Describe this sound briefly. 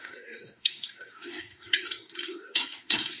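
Cumin seeds crackling and popping in hot oil in a steel kadhai, with a steel spatula scraping and clicking against the pan. Irregular sharp pops and clicks.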